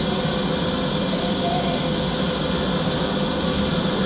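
TIG welding arc on stainless steel tubing, a steady even hiss with a faint constant tone underneath.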